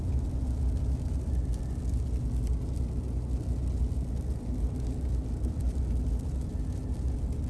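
A vehicle engine running steadily with a low drone, then cutting off abruptly near the end.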